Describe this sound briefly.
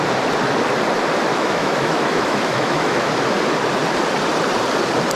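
Mountain stream rushing, a loud, steady, even sound of flowing water.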